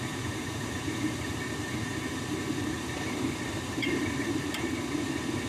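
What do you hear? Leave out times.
Gas furnace running steadily through its lighting sequence as the hot surface igniter heats and the pilot lights.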